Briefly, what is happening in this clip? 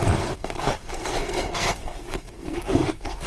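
Close-miked biting and chewing of frozen foam ice.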